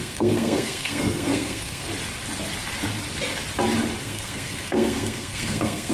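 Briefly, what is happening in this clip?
Wooden spatula stirring and scraping inside a terracotta clay pot of ginger-garlic-green chilli paste, curry leaves and chillies frying in sesame oil. The oil sizzles steadily under repeated scraping strokes.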